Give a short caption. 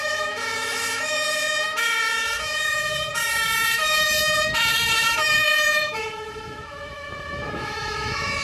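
Several fire engines' two-tone sirens (German Martinshorn) sounding at once, each alternating between two pitches and out of step with the others, as the vehicles drive past. Engine and tyre noise underneath.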